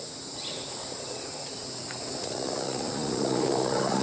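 Helicopter passing overhead: a steady engine and rotor hum that grows louder through the second half as it approaches.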